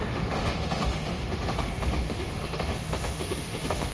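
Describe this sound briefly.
A freight train approaches and passes close by, its electric locomotive leading a long string of Koki 104 container flat wagons. The wheels clatter over the rail joints in a fast, steady rhythm.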